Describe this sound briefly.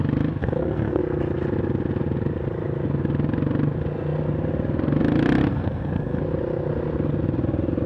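Honda CRF230 dirt bike's single-cylinder four-stroke engine running at low speed, heard from on the bike, its note rising and falling again and again as the throttle is opened and closed.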